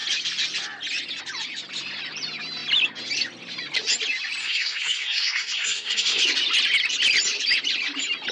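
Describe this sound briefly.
A flock of budgerigars chattering: many fast, overlapping chirps and warbles.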